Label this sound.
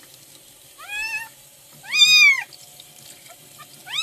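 kitten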